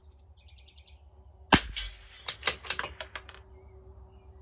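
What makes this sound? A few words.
rifle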